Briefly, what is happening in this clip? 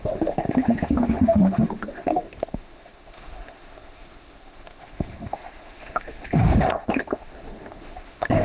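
Muffled underwater sound through a waterproof camera housing: water gurgling and swishing in two longer swells, with several sharp knocks against the housing, over a faint steady hum.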